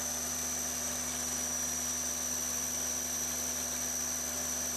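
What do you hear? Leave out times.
Cummins 6BT5.9 six-cylinder 5.9-litre diesel power unit running steadily, with a steady high-pitched whine over the engine note.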